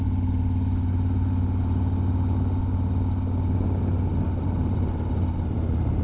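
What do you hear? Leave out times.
1991 Harley-Davidson Dyna Glide Sturgis's Evolution V-twin engine running steadily at a cruising pace, heard from the rider's seat.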